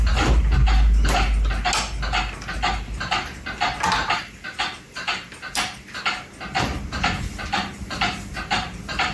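Casablanca ceiling fan running, with a faint rhythmic ticking of about three ticks a second from its bad ball bearings, spoiled by oil. A low hum fades out in the first few seconds, with a sharper click about two seconds in.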